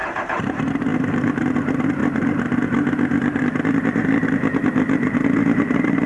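Ford race engine of the Cheek C288 prototype sports car running at a fast, steady idle on its very first start-up. It grows louder about half a second in, then holds an even, unsilenced note.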